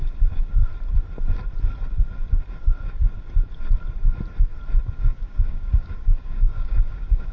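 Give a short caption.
Mountain bike ridden slowly over bumpy forest singletrack, heard through a handlebar-mounted camera: a dense low rumble of knocks and thumps as the trail shakes the bike and the camera mount.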